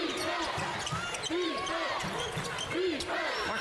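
Basketball game broadcast audio: sneakers squeaking on a hardwood court during live play, several short squeaks rising and falling in pitch, over the steady hum of a large arena.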